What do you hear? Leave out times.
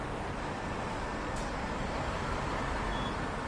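City street ambience: steady road traffic noise with a vehicle engine humming early on, and indistinct voices of passers-by.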